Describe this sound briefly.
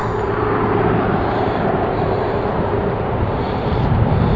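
Steady road noise from traffic on a highway.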